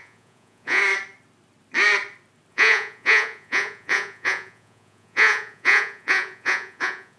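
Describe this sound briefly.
A double-reed duck call (Double Reed Outlaw) blown by mouth in runs of quick, sharp quacks, several notes to a run with short pauses between runs.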